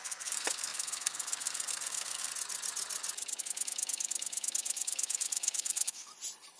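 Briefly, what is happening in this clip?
Small vertical model steam engine running fast, its exhaust giving a quick, even rhythm of little puffs and clicks.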